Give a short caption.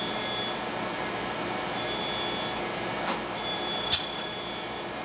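Steady shop-floor machinery noise of a shoe factory.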